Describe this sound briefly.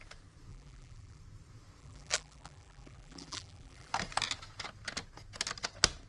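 Irregular sharp plastic clicks and knocks from a microchip cat flap being handled and fitted in a glass door panel, in small clusters with gaps between, over a steady low hum.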